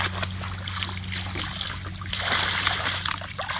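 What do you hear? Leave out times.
Water splashing and trickling in short irregular bursts.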